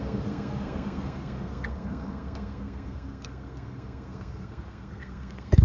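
A few faint light ticks of fan bolts being threaded in by hand on a Mercedes W123 water pump, over a steady low hum, with a short dull thump near the end.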